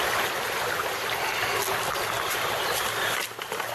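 Steady rushing of a mountain stream. About three and a half seconds in, a single sharp click, after which the rushing is quieter and a faint low hum is left.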